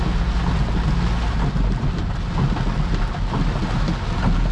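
Heavy rain pelting a moving car's roof and windscreen, heard from inside the cabin, over a steady low rumble of tyres on the wet road and the engine.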